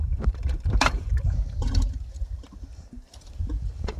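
Metal clicks and clinks of a hand tool and parts being worked at the hydraulic strainer canister under a compact tractor. There are a few sharp clicks, the loudest about a second in, over a low rumble.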